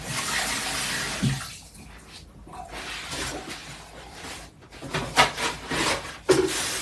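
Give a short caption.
Water running from a kitchen tap, starting and stopping.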